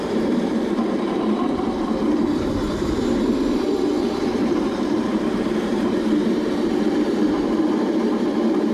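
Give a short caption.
Razor Crazy Cart electric drift kart driving over asphalt, heard from on the cart: a steady hum of its motor and wheels that goes on without a break.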